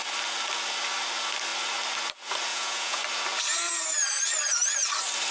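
Cordless drill driving a long pocket screw into a wooden table leg: after a steady hiss, the motor whines loudly for about a second and a half past the middle, its pitch wavering as the screw bites into the wood.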